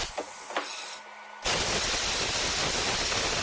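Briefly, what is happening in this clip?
Resanta IPR-40 inverter plasma cutter cutting a metal pipe: a loud, steady hiss of the arc and compressed air.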